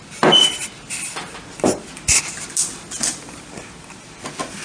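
A drinking glass is set down on a table with a sharp knock and a brief ring. Several smaller plastic clicks and knocks follow as the blade base of a bullet-style personal blender cup is handled and twisted off.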